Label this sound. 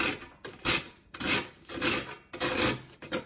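grater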